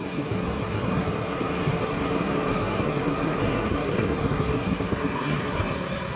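Motor scooter riding along a road at a steady speed: continuous engine and road noise.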